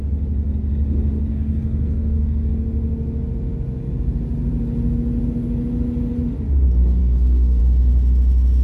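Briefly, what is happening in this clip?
Class 172 Turbostar diesel multiple unit's underfloor diesel engine and ZF transmission under power, heard inside the carriage: a deep, steady rumble with a whine that rises in pitch as the train gathers speed.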